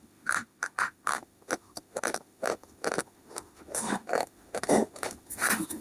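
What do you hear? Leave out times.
Close-up crunchy chewing of a brittle white bar.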